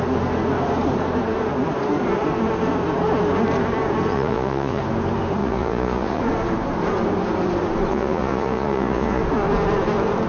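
Honeybee buzzing: a steady, dense hum of many buzzing pitches at once that does not let up.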